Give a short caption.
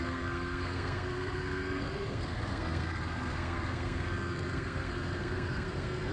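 Motorcycle engine under load, recorded on board over strong wind rumble on the microphone. The engine note rises and falls through the corners.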